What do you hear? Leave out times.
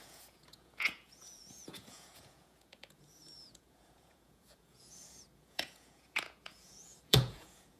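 Small clicks and rustles of a plastic squeeze tube of body lotion being opened and handled.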